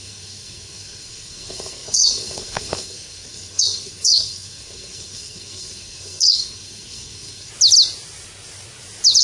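Short, very high-pitched bird-like chirps, each a quick downward sweep. They come singly, in pairs and in a quick cluster of four or five near the end. There is one sharp click about two and a half seconds in.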